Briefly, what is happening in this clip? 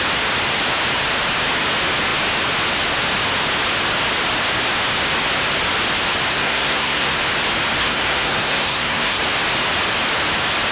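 Korean launch vehicle 7-tonne-class liquid-propellant rocket engine firing steadily on a test stand: a loud, unchanging rush of exhaust noise, heavier in the treble than the bass.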